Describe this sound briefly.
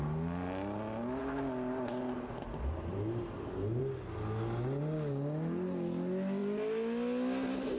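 Several performance cars accelerating hard one after another.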